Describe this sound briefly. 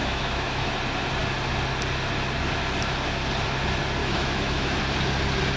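Class 139 Parry People Mover railcar pulling away and passing: a steady low engine hum throughout.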